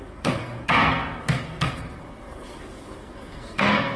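Five sharp knocks on the wooden top panel of a flat-pack side table, struck by hand to seat the panel in its groove on the side panels. Three come close together in the first two seconds, then one more, among the loudest, near the end.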